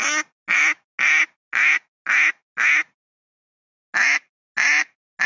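Philippine duck quacking: a run of about seven loud, evenly spaced quacks at roughly two a second, a pause of over a second, then three more. It is a recorded duck call used by hunters to lure wild ducks down.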